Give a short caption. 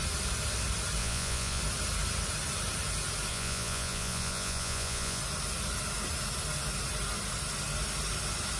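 Scania OmniExpress coach's air-conditioning blowing with a loud, steady hiss, heard inside the passenger cabin over a low engine and road rumble.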